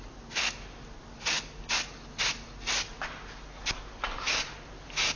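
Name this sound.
spray can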